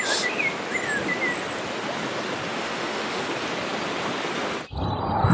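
A small rainforest creek running over rocks in little cascades, a steady rush of water, with a few short bird chirps in the first second and a half. The rush cuts off abruptly near the end.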